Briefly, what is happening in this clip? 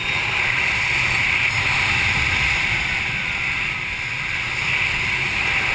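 Steady rush of airflow over an action camera's microphone under an open parachute canopy.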